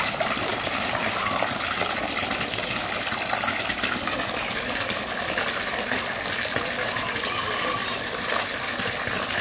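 Water gushing steadily from a pipe outlet into a pool.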